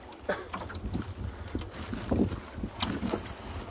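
Wind buffeting the microphone on open lake water: a steady low rumble, with a few short faint knocks.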